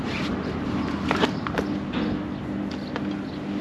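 Steady low machine hum with a few sharp clicks and footsteps on concrete.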